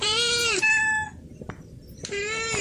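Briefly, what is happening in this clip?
Cat meowing over and over.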